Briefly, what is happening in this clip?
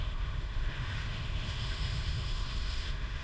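Fishing boat running through open-sea chop: wind buffeting the microphone and water rushing and hissing along the hull.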